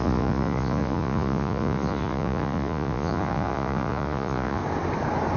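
Steady street and traffic noise with a low rumble, picked up by an action camera's built-in microphone while it rides on a bicycle's handlebars.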